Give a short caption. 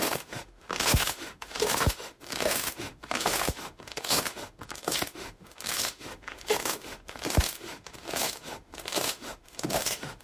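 Hands squeezing, pressing and pulling apart a large mound of white fluffy slime, which crackles and tears in quick bursts with each squeeze.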